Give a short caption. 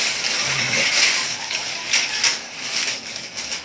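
Thin Japanese tissue paper (papel de hapon) of a kite rustling and crinkling as it is folded and handled, with many small crackles.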